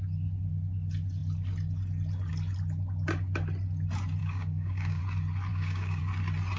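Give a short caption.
Hand stirring sugar into water in a container.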